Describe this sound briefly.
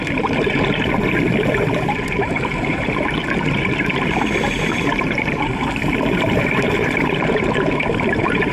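Scuba regulator breathing heard underwater.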